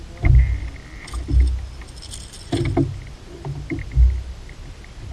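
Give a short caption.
Dull thumps of movement on a bass boat's deck, picked up through the boat-mounted camera, with a few sharp clicks and a jangling rattle of handled gear while a caught bass is dealt with. Five or so heavy thumps come at irregular intervals.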